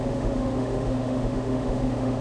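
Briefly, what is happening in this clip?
Steady low electrical hum with a faint even hiss: the background noise of the recording, with no other events.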